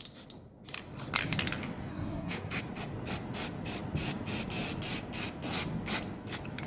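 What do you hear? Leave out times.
Aerosol spray can sprayed in bursts.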